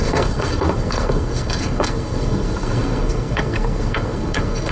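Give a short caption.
Mounting screws of a CPU cooler bracket being turned down by hand with a screwdriver: a run of small, irregular metal clicks and ticks as the screws are tightened a few turns at a time.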